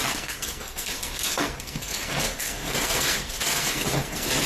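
Rustling, shuffling handling noises from packing things away, with a sharp click about one and a half seconds in.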